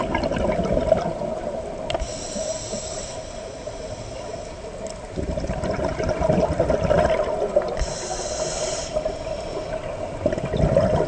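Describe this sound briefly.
Scuba diver breathing through a regulator underwater.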